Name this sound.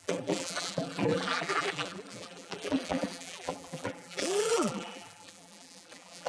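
impact wrench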